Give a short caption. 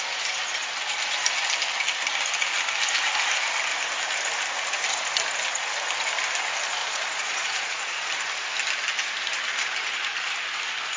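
HO-scale model trains running on the layout track.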